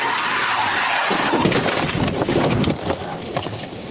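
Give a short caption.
Rally car (BMW E46) racing past at full throttle with tyres skidding and loose gravel crackling.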